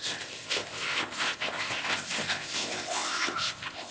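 Scissors cutting a brown kraft-paper pattern, with short crisp snips and the paper rustling as it is handled.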